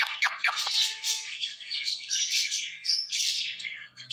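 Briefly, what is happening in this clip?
Indian ringneck parakeet chattering in scratchy, high squawks.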